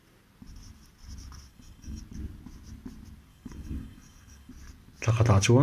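Marker pen writing figures by hand: a run of faint, short scratching strokes, one after another. A man's voice starts speaking near the end.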